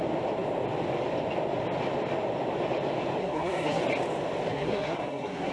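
Freight train wagons rolling across a steel lattice bridge: a steady rumble that eases slightly near the end.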